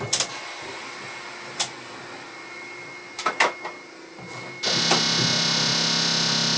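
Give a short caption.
Inside the cab of a class 362 electric locomotive standing still: scattered clicks and knocks from controls and switches being worked.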